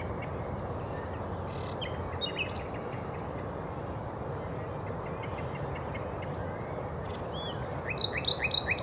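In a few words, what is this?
nightingale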